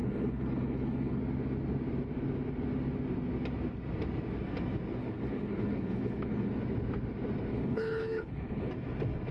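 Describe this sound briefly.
Steady engine and road noise heard from inside a moving car.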